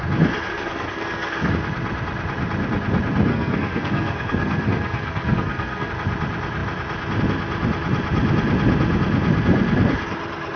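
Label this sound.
cordless drill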